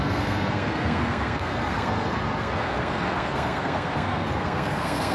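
Steady roar of street traffic, with a few light clicks near the end.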